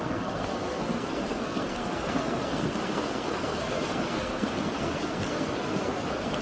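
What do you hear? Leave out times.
River current flowing, a steady rush of moving water.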